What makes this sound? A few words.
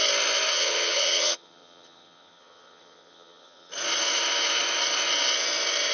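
bench grinder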